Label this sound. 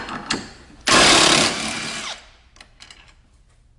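cordless driver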